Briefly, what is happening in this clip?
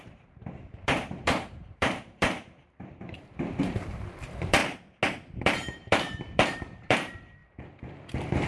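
Handgun fired in rapid strings, the shots mostly in quick pairs and clusters.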